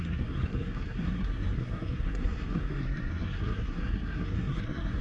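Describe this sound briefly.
Water churning and bubbling in a trout stocking truck's aerated tank, heard underwater as a muffled low rumble.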